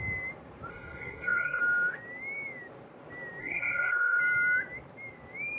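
Indian ringneck parrot whistling: a run of clear notes, some gliding up and down and some held, often two pitches sounding at once.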